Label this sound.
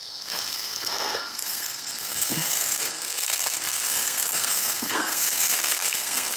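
grass rustling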